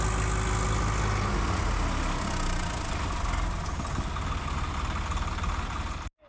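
Three-cylinder diesel engines of two Swaraj 855 tractors running in deep mud, one tractor working to pull the other free. The engine sound is steady and cuts off suddenly near the end.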